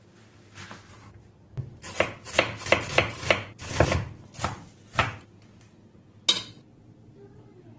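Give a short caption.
Kitchen cooking sounds.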